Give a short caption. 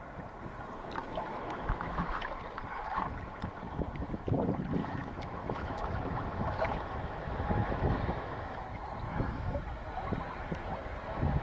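Sea water sloshing and splashing against a camera bobbing at the surface.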